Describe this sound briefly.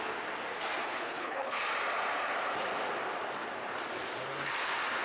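Ice hockey play in an indoor rink: a steady scraping hiss of skates on the ice, with sticks and puck clacking and thuds against the boards, echoing in the hall. Voices call out in the background.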